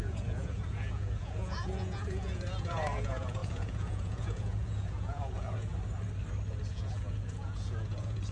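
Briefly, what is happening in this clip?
Car engine idling with a steady low rumble, with people talking around it.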